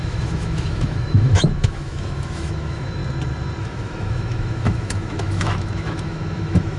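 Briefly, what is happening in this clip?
Cessna Citation Mustang's Pratt & Whitney PW615F turbofans spooling down after shutdown: a whine falls slowly in pitch over a low rumble that fades away. A few sharp clicks come later.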